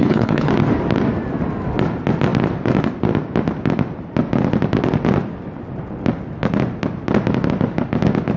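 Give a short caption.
Fireworks display.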